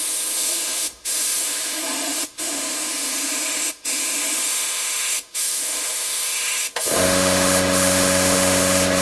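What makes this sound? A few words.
spray gun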